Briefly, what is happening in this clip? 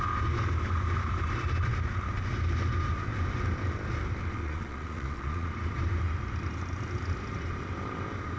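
Motorcycle engine running at steady cruising speed, a continuous low rumble, with wind rushing past the bike.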